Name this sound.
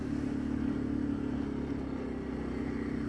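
ATV engine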